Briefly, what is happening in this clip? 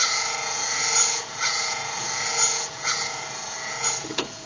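Cam grinder's abrasive wheel grinding a lobe of a SOHC VTEC camshaft on the rough hogging cut: a harsh grinding hiss in repeated passes.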